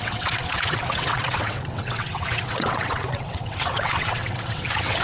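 Bare feet wading through shallow water in a flooded grass field, with irregular splashes and trickling water.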